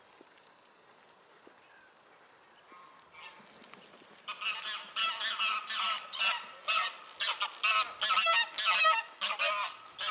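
A flock of geese flushed into flight, honking loudly in alarm. Many overlapping calls in quick succession begin about three and a half seconds in, after a quiet start.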